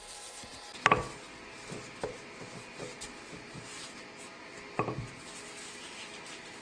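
A rolling pin knocking twice on a granite countertop, a sharp knock about a second in and another about five seconds in, with a few softer taps and rubbing as pastry dough is rolled up onto the pin.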